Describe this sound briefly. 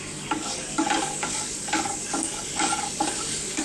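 Wooden spatula stirring whole cumin seeds, dried red chillies and bay leaves in hot oil in a non-stick kadai.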